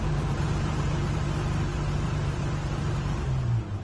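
Dodge M37 truck engine revved and held at a steady high RPM against an MSD rev limiter, running smoothly with no popping or banging, which shows the limiter is working. The revs drop away about three and a half seconds in.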